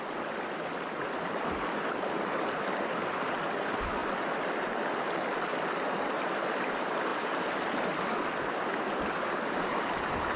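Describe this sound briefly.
River water flowing steadily over a riverbed, an even, unbroken rush.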